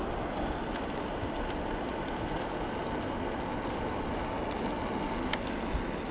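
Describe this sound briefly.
Steady wind and road rumble from riding an electric bike, with a faint steady hum and a few light clicks.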